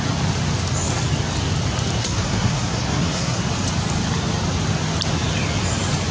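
Steady low outdoor rumble with a hiss over it, broken by a few faint sharp ticks.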